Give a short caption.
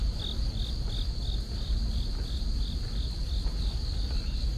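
Insects trilling steadily in dense woodland.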